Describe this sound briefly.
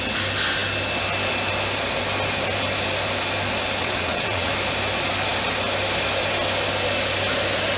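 Automatic rolling-drum bottle washing machine running: a steady hiss over a constant low hum.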